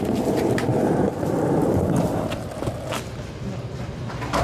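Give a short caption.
Skateboard wheels rolling over rough concrete, with sharp knocks of the board hitting the ground and a ledge.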